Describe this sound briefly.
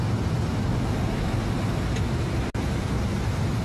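Sport motorcycle engine idling steadily through its aftermarket exhaust, with a low, even rumble.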